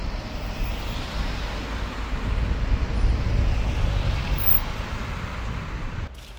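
Steady low rumble with wind buffeting the microphone, cutting off abruptly about six seconds in to a much quieter background.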